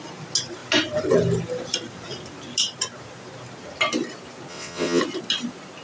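Metal ladle clinking and scraping against the side and bottom of an aluminium pressure cooker while stirring meat and spice masala as it fries, in a string of irregular sharp taps.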